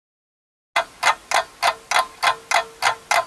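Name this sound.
ticking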